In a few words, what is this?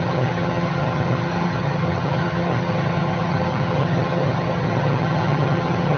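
hum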